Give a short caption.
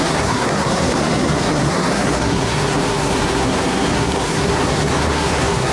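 Sugar mill cane-handling machinery running: a cane carrier and feeder moving sugarcane, a steady loud industrial din with a constant low hum underneath.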